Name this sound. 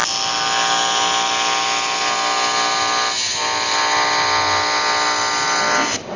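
TIG welder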